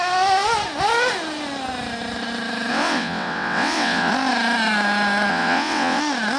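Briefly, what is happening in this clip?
Radiosistemi Crono RS03 nitro buggy's Alpha F850 five-port glow engine running, blipped up in quick bursts of throttle again and again, each rising sharply in pitch and dropping back to a steady idle in between.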